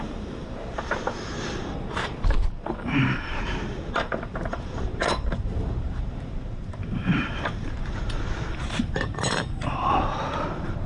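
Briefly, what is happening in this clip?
Metal hand tools and parts clinking and knocking in scattered, irregular clicks.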